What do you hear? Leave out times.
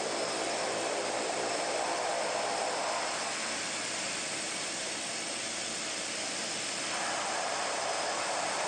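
Seaplane's propeller engine running steadily, heard from inside the cabin as the plane moves across the water.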